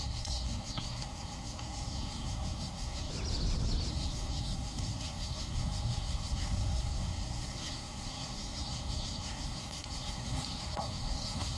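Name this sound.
hoe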